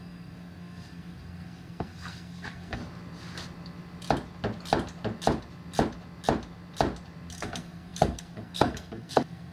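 Ratchet clicking, about three sharp clicks a second, as a 32 mm socket unscrews the SST transmission's oil filter housing, over a steady low hum.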